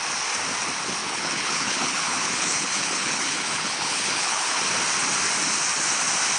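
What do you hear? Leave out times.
Sea surf washing onto a beach, with wind rumbling on the microphone.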